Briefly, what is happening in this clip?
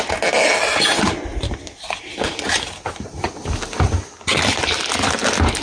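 A diamond painting kit's box being opened and unpacked by hand: packaging rustling, crinkling and tearing in irregular spells.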